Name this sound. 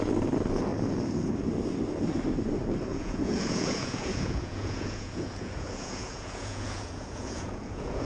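snowboard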